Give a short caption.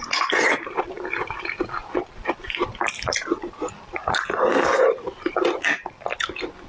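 Close-miked eating sounds: a person biting and chewing soft food.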